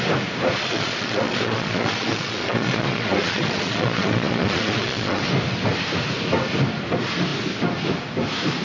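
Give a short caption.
Steam-hauled train passing close by, its wheels clattering over the rail joints in a fast, steady rhythm with a hiss of steam.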